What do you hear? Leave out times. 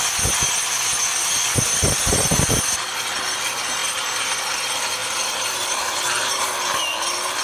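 Angle grinder with a cup wheel grinding old paint and rough edges off a concrete step.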